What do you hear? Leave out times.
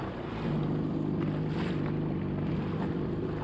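Jet ski running at speed over choppy sea: a steady engine drone whose pitch shifts up and down with the throttle, with water rushing and slapping against the hull and wind buffeting the microphone.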